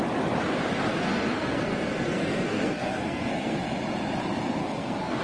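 Ocean surf breaking and washing onto a beach, a steady rushing noise that eases a little about two and a half seconds in.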